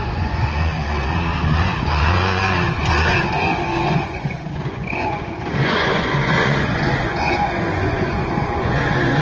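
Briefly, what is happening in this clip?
Enduro motorcycle engines at a distance, revving up and down, swelling louder several times.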